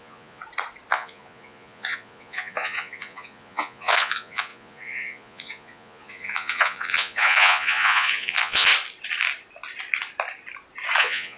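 Clicky slime being squished and worked, giving irregular sharp clicks and crackling pops. They are scattered at first and come thickest in the second half.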